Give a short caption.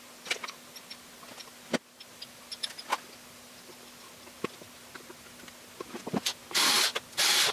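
Scattered light taps and clicks of a cast iron pull handle and screws being handled on a wooden box lid, with short noisy scrapes.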